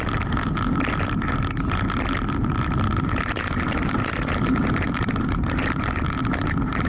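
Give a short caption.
Mountain bike descending rocky singletrack at speed: tyres rolling over stones and gravel and the bike rattling with many small knocks, with wind on the microphone and a steady high hum throughout.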